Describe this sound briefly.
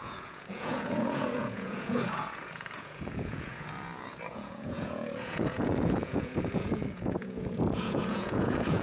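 African lionesses growling and snarling in repeated loud outbursts, the aggressive threat calls of lions confronting a buffalo herd.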